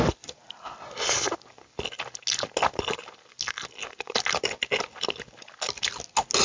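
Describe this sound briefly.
Close-miked chewing of cheesy instant ramen noodles: irregular wet clicks and short crunchy bursts, with chopsticks working the noodles in the pan.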